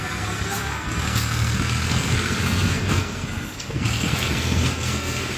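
A motor vehicle engine running steadily: a low hum over outdoor street noise.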